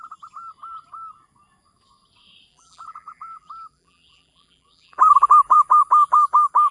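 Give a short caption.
Zebra dove (perkutut) cooing.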